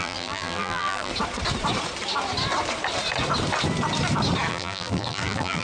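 Cattle egrets calling in a breeding colony: a dense, overlapping chatter of short, harsh clucking calls from many birds. A low rumble builds under the calls in the second half.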